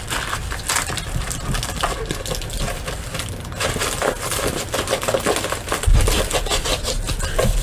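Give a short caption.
Diamond-painting canvas with its plastic cover film crinkling and crackling as it is rolled up by hand to make it lie flat.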